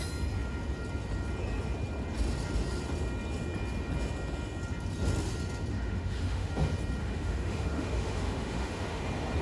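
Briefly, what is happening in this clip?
Union Pacific freight train's autorack cars rolling past, a steady rumble of steel wheels on the rails broken by several sharp clanks.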